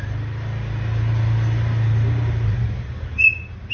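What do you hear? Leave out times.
Male greater green leafbird singing.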